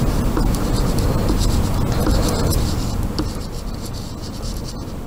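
Oil pastel rubbing and scratching across painted paper as a flower is coloured in with short strokes, fainter in the last couple of seconds.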